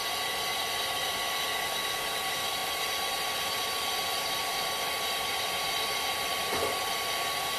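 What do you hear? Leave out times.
A handheld hair dryer running steadily: a rushing blast of air with a high motor whine.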